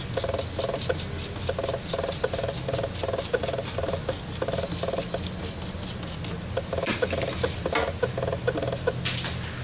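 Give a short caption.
A potter's tool scraping clay in a fast run of short ticks.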